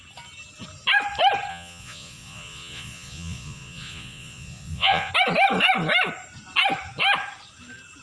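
German shepherd puppy barking in high, sharp yips. Two come about a second in, then a quick run of about six from about five seconds, then two more a little later.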